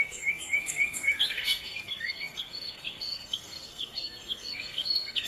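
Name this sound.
bird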